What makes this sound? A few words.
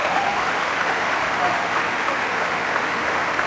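applause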